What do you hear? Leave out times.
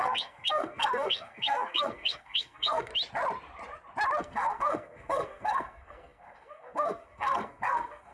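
Young hog dogs barking at a hog, holding it at bay.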